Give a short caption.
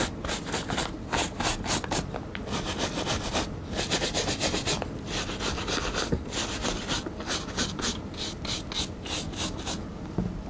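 A leather baseball glove being rubbed and polished by hand with a cloth to work in wax and bring up a shine.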